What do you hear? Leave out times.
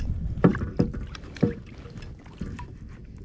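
Water sloshing and lapping against the side of a plastic fishing kayak while a redfish is held in the water alongside on a lip grip. Scattered sharp knocks and clicks of the grip and gear against the hull come through it.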